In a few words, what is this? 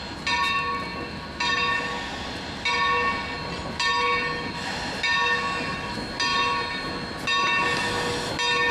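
locomotive bell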